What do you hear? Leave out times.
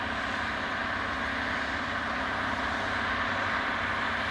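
John Deere tracked tractor's diesel engine running steadily under load while pulling a disc harrow.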